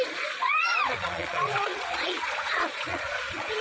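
Children talking and calling out while splashing in shallow water, with one child's high voice rising and falling about a second in.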